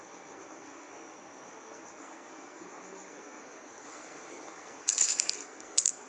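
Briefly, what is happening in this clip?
Old metal coins clinking.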